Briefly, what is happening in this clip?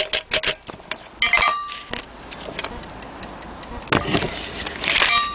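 Irregular metallic clinks, knocks and light scrapes from the brass case and metal parts of an antique pigeon-racing timing clock being handled and taken apart. Some knocks ring briefly.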